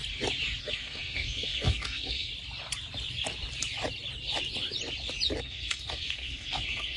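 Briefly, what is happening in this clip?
Steady high chirping of birds, chickens among them, with scattered light clicks of a spoon and fingers against a metal tray.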